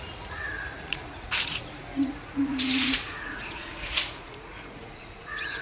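Insects chirping in a steady, high-pitched, evenly pulsed rhythm, with a few short bird calls and some brief rustling noises around the middle.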